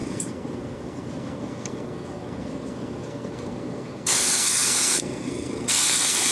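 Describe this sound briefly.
Airbrush spraying Vallejo Surface Primer onto a plastic model.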